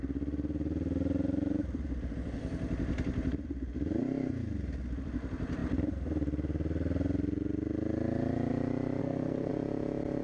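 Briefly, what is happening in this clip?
2022 Kawasaki Ninja 400's parallel-twin engine accelerating through the gears.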